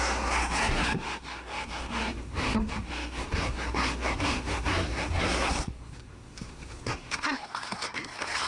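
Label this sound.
scrub brush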